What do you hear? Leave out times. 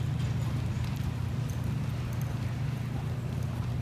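A horse's hoofbeats, faint, as it trots on the dirt footing of an indoor arena, over a steady low hum.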